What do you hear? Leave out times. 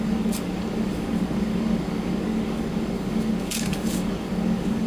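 Hands handling small polymer clay pieces on a sheet of thin paper.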